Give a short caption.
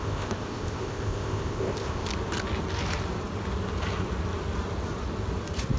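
Honey bees buzzing around an open hive, a steady hum.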